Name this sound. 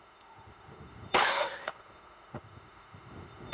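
pistol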